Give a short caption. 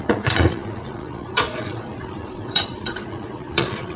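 Kitchen knife chopping garlic on a wooden cutting board.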